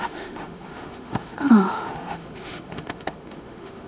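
A quiet room with faint handling noise and a few small clicks, and one short, low vocal sound falling in pitch about one and a half seconds in.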